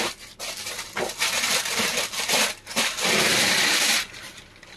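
Fabric and plastic packaging rustling and crinkling as an unstitched suit is unfolded by hand, with a louder stretch of about a second some three seconds in.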